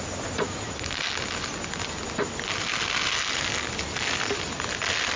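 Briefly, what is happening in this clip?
Salt grains sprinkled onto a spice-coated fish on a banana leaf, pattering faintly in several short hissy bursts, with a couple of sharp clicks.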